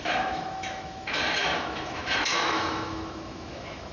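Steel pipe-panel gate rattling and clanking as the rider works it from the saddle, with a sharp metal clank about two and a half seconds in that rings on for about a second.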